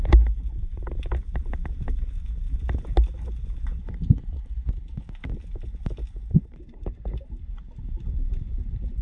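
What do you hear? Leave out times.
Muffled underwater sound heard through a waterproof action-camera housing.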